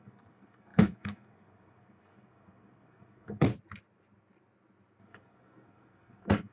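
Handheld corner-rounder punch clicking three times as it rounds off the corners of a paper bookmark, each press a sharp snap with a second, smaller click a moment later.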